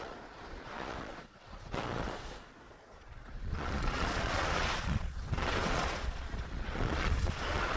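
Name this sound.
skiing wind noise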